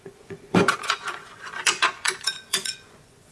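Tableware clinking: a quick run of light taps and clinks, the first and loudest about half a second in, several ringing briefly.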